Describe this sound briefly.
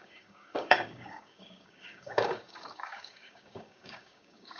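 A metal pot being washed at the kitchen sink: water splashing while the pot knocks and clanks against the sink and utensils again and again.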